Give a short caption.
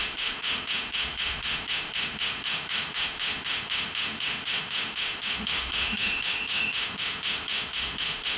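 HIEMT electromagnetic muscle-stimulation machine firing its magnetic pulses.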